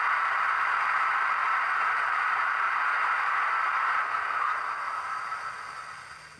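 Class 55 Deltic sound file (Olivia's Trains sound on a LokSound 3.5 decoder) playing through the Bachmann model's bass-reflex speaker in the fuel tank: the stationary locomotive's engines idling as a steady hissing rumble with faint high whistles, dying away over the last three seconds or so.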